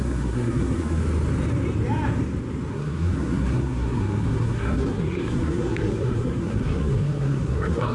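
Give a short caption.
Cars driving slowly past one after another, their engines running.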